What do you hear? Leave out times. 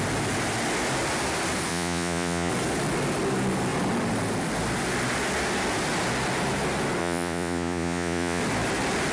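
Several small pit-bike engines revving hard as the riders lap an indoor kart track.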